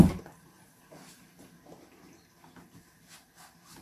Washing up, rinsing, draining.